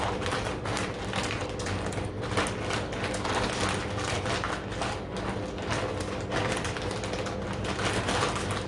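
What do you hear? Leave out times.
Hands handling food packaging on a kitchen counter: irregular crinkling, rustling and clicking, over a faint steady hum.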